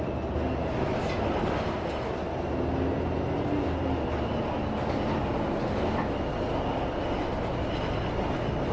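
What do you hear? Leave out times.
Cabin sound of an Orion VII Next Generation diesel-electric hybrid city bus under way: steady drive and road noise with a faint high whine that slowly rises and falls as the bus speeds up and slows. Occasional short rattles and knocks from the body and fittings over bumps.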